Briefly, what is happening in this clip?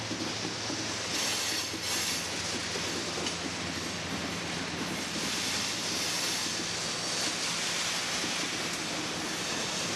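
Freight cars rolling past close by: steady rumble and clatter of steel wheels on the rails from a string of covered hopper cars, while a train of autorack cars crosses the bridge overhead.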